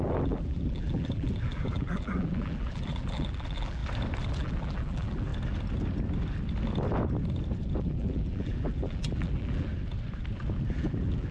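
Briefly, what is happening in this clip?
Wind buffeting a handlebar-mounted action camera's microphone during a mountain-bike ride, over a steady low rumble from the tyres on the trail.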